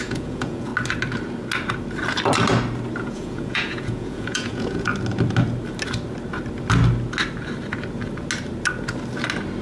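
Metal screwdriver tip prying and picking at thermal glue inside a smart plug's plastic housing: irregular small clicks and taps, with louder knocks about two and a half seconds in and again around seven seconds.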